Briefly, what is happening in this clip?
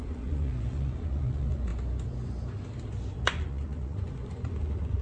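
A 125cc pit bike engine idling with a steady, low, even running sound.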